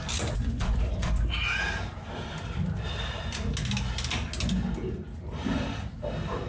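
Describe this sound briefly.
Metal hand tools clink and knock against engine parts.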